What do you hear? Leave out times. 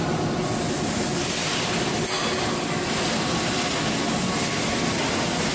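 Steady machinery noise of a large workshop.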